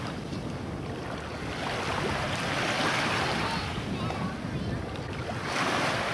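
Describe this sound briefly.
Shallow sea water washing in small waves.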